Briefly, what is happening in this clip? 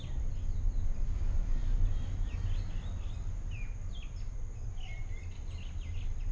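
Several birds calling, many short chirps and calls at different pitches, over a steady low rumble.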